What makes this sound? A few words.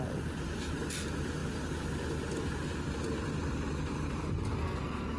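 truck engine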